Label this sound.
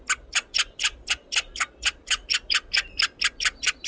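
squirrel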